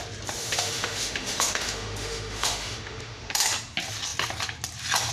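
Chopsticks stirring marinated meat in a bowl, clicking and scraping against the bowl in an irregular clatter, loudest about three and a half seconds in.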